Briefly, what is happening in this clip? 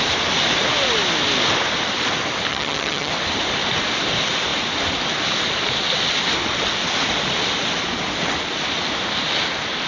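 Rushing whitewater of a river rapid heard from a kayak, a steady roar of water with spray splashing at the bow.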